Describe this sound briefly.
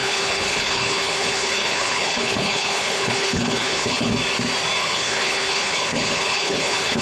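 Electric hand mixer running steadily on low speed in a stainless steel bowl, with irregular short clattering as the beaters knock against the bowl. Beating the ribbon-stage egg and sugar on low speed knocks out the air bubbles.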